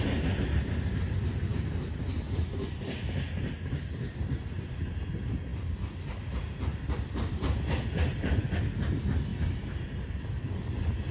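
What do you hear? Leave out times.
Loaded coal hopper cars of a freight train rolling past on steel rails.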